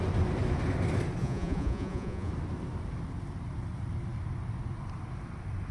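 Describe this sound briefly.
Rumble of passing road traffic.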